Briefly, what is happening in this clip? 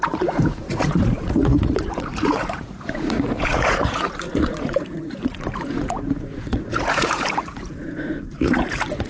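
Irregular water splashes and knocks at the side of a fishing boat as a hooked striped bass is fought in and landed by hand, without a net.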